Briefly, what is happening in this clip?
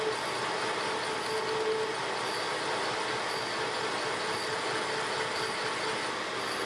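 Metal lathe running and turning a BMW motorcycle connecting rod, the cutting tool taking material off the rod to lighten it. A steady pitched tone rides over the machining noise and breaks off and returns several times through the first two-thirds.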